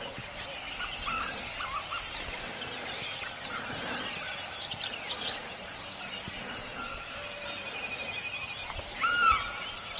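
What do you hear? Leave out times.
Many wild birds calling and chirping together in dry forest, lots of short overlapping calls.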